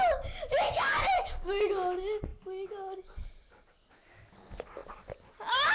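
Wordless high-pitched squealing and whining, gliding up and down in quick bursts, then a few short held notes, and a loud squeal sweeping down in pitch near the end.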